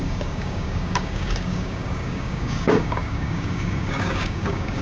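Handling noises: a faint click about a second in, then a single sharp knock about three seconds in, over a steady low background noise.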